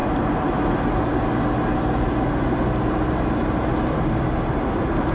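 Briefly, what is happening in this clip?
Steady road noise of a car being driven on a highway, heard from inside the cabin: tyre rumble and engine hum.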